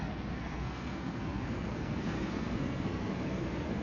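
Ocean surf breaking and washing around a grounded yacht's hull, a steady rushing noise.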